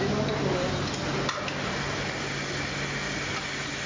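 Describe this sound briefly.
Steady hiss of rotary-parlour milking machinery.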